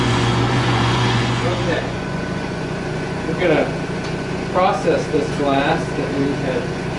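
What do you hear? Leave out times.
Steady roar of gas crossfire burners as neon glass tubing is heated and welded in the flames.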